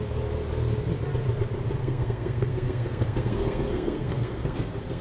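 A motor vehicle's engine running, a steady low hum that wavers slightly in pitch.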